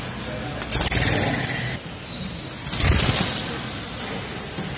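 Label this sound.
bird wings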